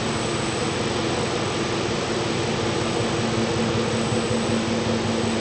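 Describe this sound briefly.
SKP PR 5000 VG industrial marquee washing machine running: a steady mechanical hum and rush with a constant drone.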